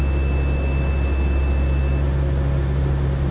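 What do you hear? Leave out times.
Steady low drone of an aircraft's engines heard from inside the cabin.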